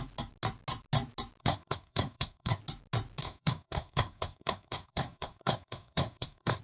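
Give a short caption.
Small mechanical alarm clock ticking faintly with a quick, even tick.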